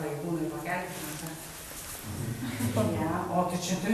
Vilnius, Lithuania, night excusion in Lukiskiai prison
Night walk in recently closed Lukiskiai prison. Interrogation/interview room. Recorded with Sennheiser ambeo headset.